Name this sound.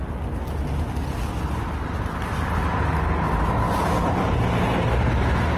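road traffic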